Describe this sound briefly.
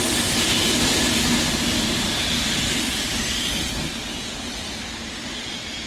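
Two JR Freight electric locomotives, an EF210 hauling an EH500, running through at speed as a light-engine move.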